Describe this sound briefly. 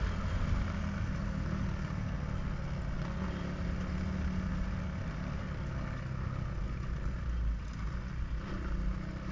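Dirt bike engine running under throttle while riding a rutted dirt track, with a few knocks and rattles from bumps.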